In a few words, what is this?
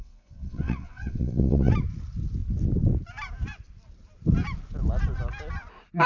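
goose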